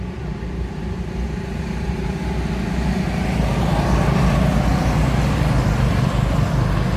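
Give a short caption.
A motorcycle pulling a tuk-tuk trailer drives past on the road.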